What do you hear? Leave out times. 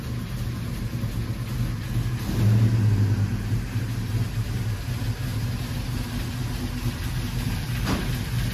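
Big-block Chevy 496 stroker V8 running at idle, swelling louder several times.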